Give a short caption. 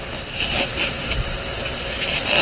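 Utility knife cutting and scraping through pink rigid foam insulation board. There are light scratching sounds.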